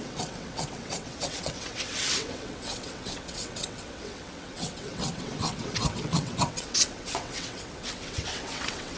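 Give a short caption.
Fabric shears cutting through knit fabric along a paper pattern's edge: quiet, irregular snips of the blades, with the shears sliding and rubbing on the cutting table between cuts.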